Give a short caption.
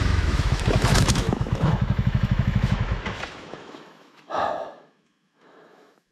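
Honda CRF300 Rally's single-cylinder engine pulling the bike up a rocky trail, its revs rising and falling over the rocks, with many short knocks and rattles.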